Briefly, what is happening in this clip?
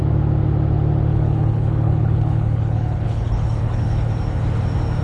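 Semi truck's diesel engine running steadily at cruising speed, heard from inside the cab as an even low drone with road noise.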